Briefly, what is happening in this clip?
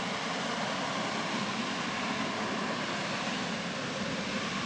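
AV-8B Harrier II's Pegasus turbofan engine running in slow, jet-borne flight and hover: a steady, loud jet noise.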